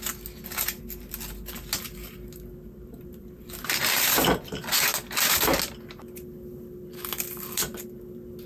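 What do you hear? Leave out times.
Crinkling, tearing handling noises over a steady low hum as fried snacks are handled.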